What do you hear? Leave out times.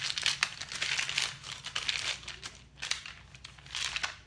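Plastic piping bag crinkling and rustling as a plastic scraper pushes the batter inside down toward the tip, in uneven strokes with brief pauses.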